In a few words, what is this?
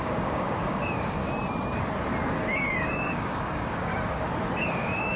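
airliner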